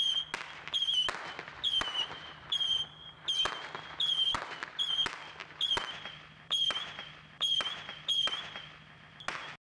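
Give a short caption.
Saturn missile battery firing in rapid succession.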